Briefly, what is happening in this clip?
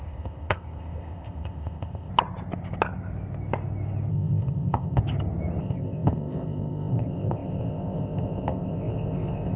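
Pickleball paddles striking the plastic ball in rallies.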